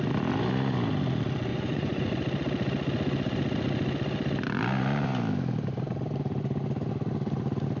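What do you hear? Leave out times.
Dirt bike engine running hard on a motocross track, its pitch climbing and dropping again and again as the rider works the throttle and shifts gears.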